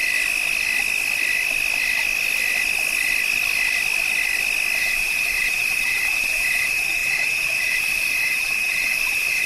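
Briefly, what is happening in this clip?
Night-time nature ambience of calling insects: a steady high trill.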